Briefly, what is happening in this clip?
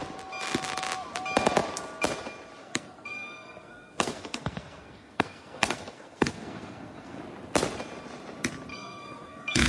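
Aerial fireworks going off.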